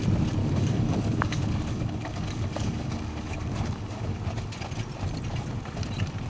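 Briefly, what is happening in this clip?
Hoofbeats of a four-in-hand team of German Riding Ponies trotting on arena sand, over a low rumble, slowly growing fainter.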